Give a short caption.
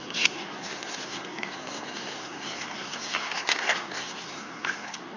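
Hands handling stiff cards and a small paper booklet: sporadic crisp paper rustles and sharp card clicks and taps.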